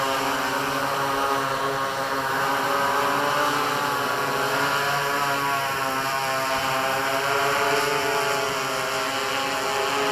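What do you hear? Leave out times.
Yuneec multirotor drone's propellers whining in flight.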